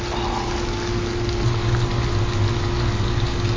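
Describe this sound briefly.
A steady low mechanical hum over a constant wash of running water, unchanging throughout.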